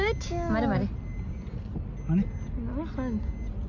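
A toddler's high-pitched vocalising in the first second, over the steady low rumble of a car heard from inside the cabin with the window open.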